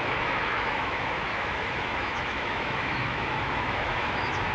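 Lockheed C-130J Hercules's four turboprop engines droning steadily as the aircraft flies past low.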